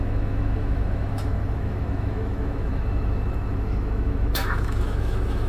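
Steady low hum of machinery running in the food van: the cane juice machine just switched on, over the idling van engine. A sharp clack about four and a half seconds in, and a faint click near the start.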